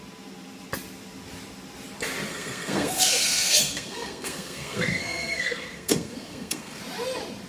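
Kitamura HX400G horizontal machining centre starting its program: clicks, a short loud burst of air hiss, and a whine that rises and then falls, as the machine makes its moves before cutting.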